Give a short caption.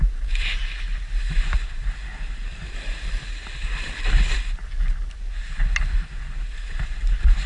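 Wind buffeting the camera's microphone as a low rumble, under the hiss of snow sliding as the rider carves through deep powder, which swells and fades with the turns.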